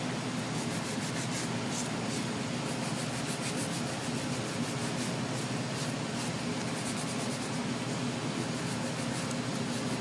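Nail file rubbing over acrylic nails in quick, repeated strokes, shaping the nails.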